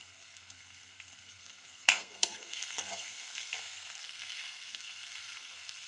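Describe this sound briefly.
Sliced onions sizzling in hot oil with cumin seeds in a kadhai, loudest just after they go in and easing off.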